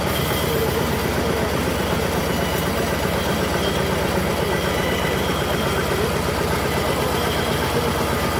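An engine idling steadily, with an even beat of about ten pulses a second.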